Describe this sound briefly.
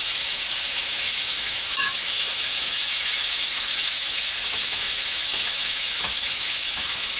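Chicken strips deep-frying in hot vegetable oil in a cast-iron Dutch oven.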